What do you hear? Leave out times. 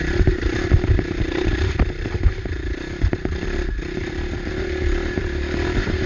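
KTM 450 XC-F dirt bike's single-cylinder four-stroke engine running under constantly changing throttle, with frequent clatter and knocks from the bike bouncing over rocks.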